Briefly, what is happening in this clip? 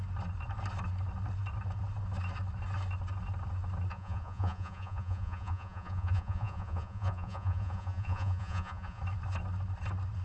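Steady low drone of the towing vessel's engine and propeller, carried through the water and heard underwater through the housing of a camera mounted on a sea scallop survey dredge under tow. Scattered clicks and knocks from the dredge's steel frame and gear sound over it.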